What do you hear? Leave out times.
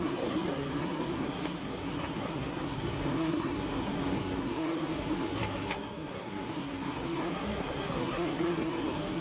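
Heavy diesel engines running steadily under load, chiefly the JCB JS210 crawler excavator's engine at close range as its bucket pushes a Tata 3718 tipper stuck in mud, with two brief knocks along the way.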